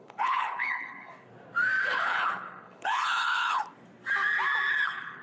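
Human screaming: four loud screams in a row, each about a second long, the pitch of each rising and then falling.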